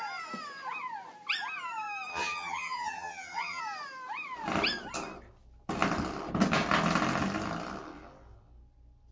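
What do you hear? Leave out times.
A litter of newborn golden retriever puppies whimpering and squealing, many high cries overlapping and falling in pitch.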